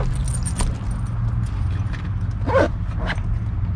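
Rustling and small clicks of a cloth face mask being put on and adjusted, over a steady low rumble. About two-thirds of the way in there is a short wavering yelp-like call, then a second fainter one.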